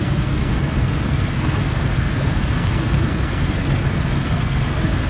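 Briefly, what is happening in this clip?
Steady noise of a helicopter in flight, heard from aboard: rotor and engine running with a strong low hum under an even wash of noise.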